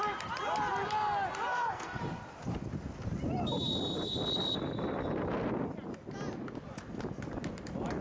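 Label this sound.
whistle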